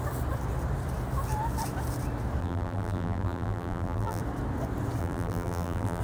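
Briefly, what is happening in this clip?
Backyard hens clucking softly while foraging.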